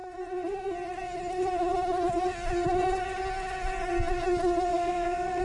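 Mosquito whining in flight: one steady buzzing tone that wavers slightly, fading in and growing louder as if it comes closer.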